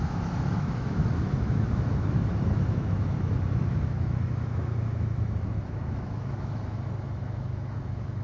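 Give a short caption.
A 2009 Kawasaki ER-6n's 650 cc parallel-twin engine running at a steady cruising throttle, with wind noise over an unfiltered microphone.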